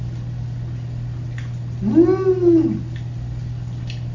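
A man's appreciative "mmm" hum while tasting food, about two seconds in and lasting about a second, rising then falling in pitch.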